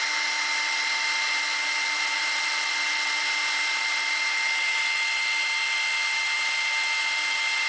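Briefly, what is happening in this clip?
The 1.7 kW, 18,000 rpm spindle of a CNC router running a steady high whine while its 10 mm cutter mills a PVC block, with a continuous hiss of the cut.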